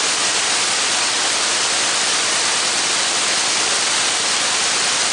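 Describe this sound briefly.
Spirit of St. Louis replica's engine running steadily on the ground, heard as a loud, unbroken rushing noise with a faint, steady low engine note underneath.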